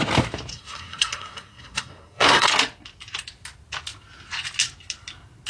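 Small metal hand tools clinking as a small socket is handled and fitted onto a ratchet, with scattered light clicks and one louder metallic clatter about two seconds in.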